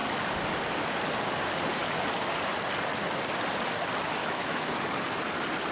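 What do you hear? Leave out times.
Steady rushing of a shallow river over rock shoals, with whitewater pouring past an old concrete dam: an even, unbroken roar of moving water.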